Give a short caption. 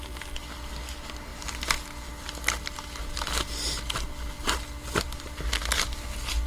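Yellow padded mailer envelope being torn open by hand: the envelope crinkles and rustles, with short tearing rips at irregular intervals.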